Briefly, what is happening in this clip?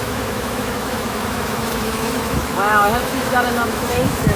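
Honeybees buzzing in a steady low drone around the open hives. Brief runs of high chirps come over it, and there are two sharp knocks.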